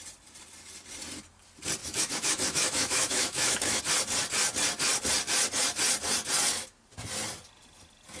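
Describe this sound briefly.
Handsaw cutting through an old, weathered timber beam.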